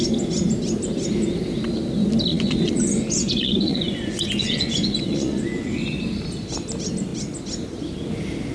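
Small birds chirping and twittering in a few short runs of high calls, over a steady low rumble.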